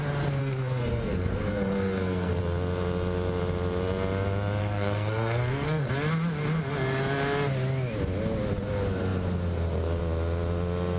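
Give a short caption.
Racing kart engine heard onboard at full race pace, its pitch repeatedly dropping as the driver lifts for corners and climbing again as it revs out along each straight.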